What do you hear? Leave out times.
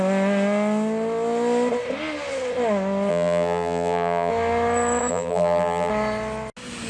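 Slalom competition cars driven flat out: a Citroën Saxo VTS engine revs up through the gears, its pitch climbing and dropping back at each upshift several times.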